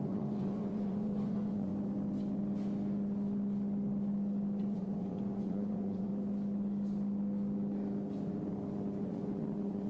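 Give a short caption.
Loud, steady mechanical hum with a strong low tone and overtones, from a paint spray booth's ventilation fans running.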